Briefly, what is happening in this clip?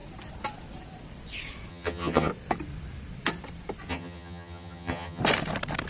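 Scattered light clinks and knocks of a metal camping cookware set being handled, a lid being fitted onto a small kettle. A steady high whine runs underneath.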